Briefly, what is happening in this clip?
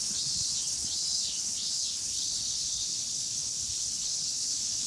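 Cicadas droning in a steady, high-pitched chorus.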